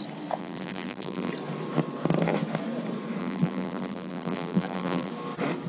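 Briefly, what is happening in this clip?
Light knocks and rustles from a fishing rod being handled and steps on a wooden dock.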